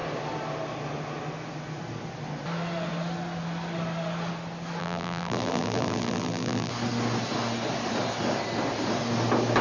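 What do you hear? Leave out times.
Powered sander running against a bare metal car body panel.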